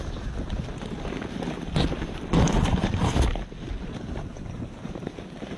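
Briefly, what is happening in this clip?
Wind buffeting the microphone.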